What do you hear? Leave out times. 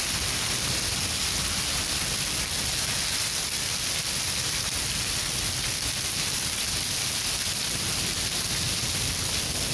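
A thin stream of water pouring off a concrete wall and splashing onto the ground, a steady splashing hiss.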